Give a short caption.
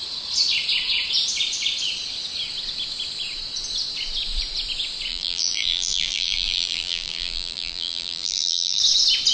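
Outdoor tropical ambience of insects.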